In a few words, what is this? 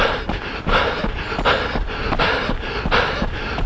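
breathing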